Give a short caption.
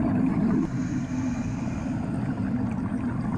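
Muffled underwater sound of bath water: a steady low rumble with soft gurgling, as heard with the ears or microphone submerged.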